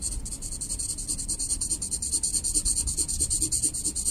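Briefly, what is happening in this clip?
Felt-tip marker rubbing back and forth across paper in a steady scratchy hiss as it colours in an area.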